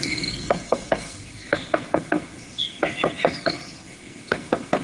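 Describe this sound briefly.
Tool blows striking timber.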